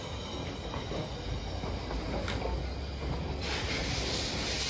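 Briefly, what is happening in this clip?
Steam tank locomotive C108, a 1930 2-6-4T, and its coaches moving slowly past.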